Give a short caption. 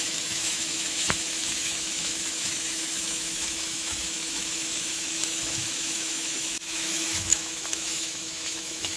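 Bell pepper strips sizzling steadily in a frying pan under a steady low hum, stirred now and then with a silicone spatula.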